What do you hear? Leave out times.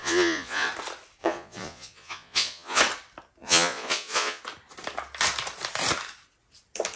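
A pouch of packaging being torn open and crumpled in the hands: irregular crinkling and rustling bursts.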